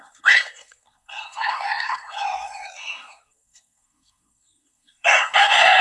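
A rooster crowing twice: a fainter crow about a second in, then a louder, longer one near the end that wavers as it finishes. A brief sharp rising cry comes just before the first crow.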